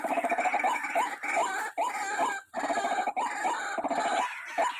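White-breasted waterhen calls: long runs of rapid, harsh croaking notes with short breaks, thinning to separate single notes near the end.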